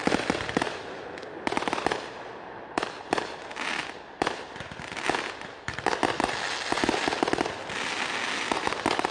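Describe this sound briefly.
Fireworks display going off in quick succession: many sharp bangs with crackling between them, without a pause.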